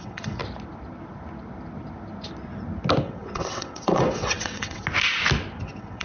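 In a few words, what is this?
nail stamping tools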